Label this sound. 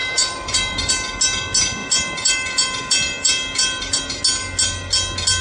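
train horn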